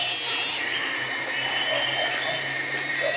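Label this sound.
forest ambience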